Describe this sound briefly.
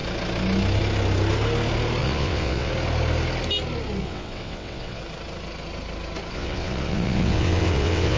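Kubota tractor's diesel engine running under load while ploughing.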